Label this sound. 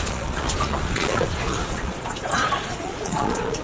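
cookware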